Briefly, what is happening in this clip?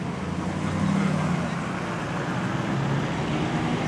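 Classic car engines running as old cars drive slowly past, one after another.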